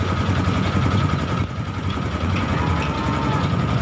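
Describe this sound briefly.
Small engine of a power rice thresher being started.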